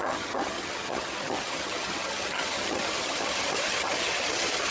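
A spoon knocking and scraping against a ceramic bowl as fried vegetables are pushed out of it into a stainless-steel pot: a string of light clicks, sharper at first, then softer and further apart, over a faint steady hiss.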